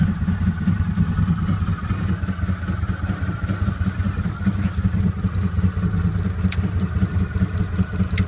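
A 2014 CFMoto ZForce 800 EX side-by-side's 800 cc V-twin engine idling with a steady, throbbing low rumble. Two sharp clicks come near the end as the dash rocker switches are pressed.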